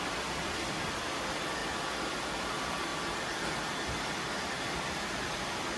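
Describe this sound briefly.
About a dozen robot vacuums running at once: a steady whirring hiss of many motors and brushes, with a faint steady whine through it.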